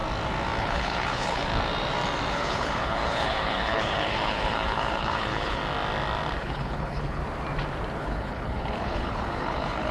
a man overdriving a string trimmer in the early morning hours. the machine grinding, chugging and roaring as it's eating itself into the exuberant grass.